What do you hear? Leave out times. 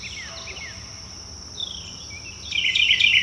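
Outdoor field sound.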